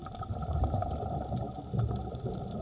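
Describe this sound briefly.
Underwater sound picked up by a diver's camera: a steady mechanical drone of several even tones.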